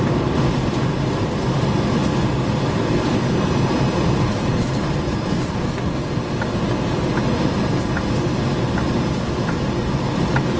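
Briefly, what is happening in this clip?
Cab of a ČD Cargo class 340 electric locomotive running along the track: a steady hum and rumble of wheel and rail noise with several held tones and a few faint clicks.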